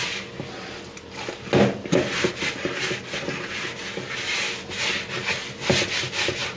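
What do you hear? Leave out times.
Gloved hands mixing and kneading a soft, wet dough of flour, milk and egg in a plastic bowl: irregular rubbing and slapping strokes, with a few sharp knocks.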